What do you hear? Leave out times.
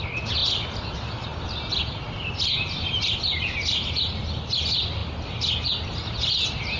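Birds chirping.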